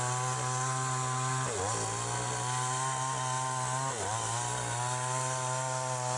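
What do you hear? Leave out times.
Small YAMAMAX chainsaw running at high speed as it rips lengthwise along a coconut palm trunk.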